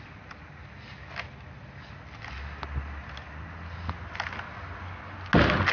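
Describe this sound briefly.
A rotten dead tree giving way.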